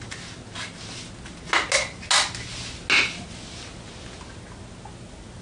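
Four sharp clicks and knocks in quick succession from a plastic oil bottle and a cut-down plastic bottle funnel being handled at the motorcycle's primary fill hole, the later two ringing briefly.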